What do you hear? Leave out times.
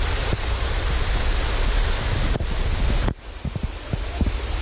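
Stream water rushing over rocks, with wind buffeting the microphone.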